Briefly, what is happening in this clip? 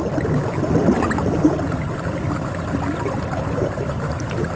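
Hot-spring water trickling and gurgling steadily in a rock basin.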